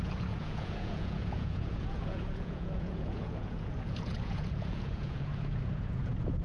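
Wind blowing on the microphone over the wash of calm sea water among shoreline rocks, the gusts getting stronger near the end.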